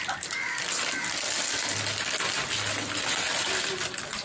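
Lay's potato chips being crunched while foil chip packets crinkle and tear, in short irregular snaps. Two brief low hums sound about one and a half and two and a half seconds in.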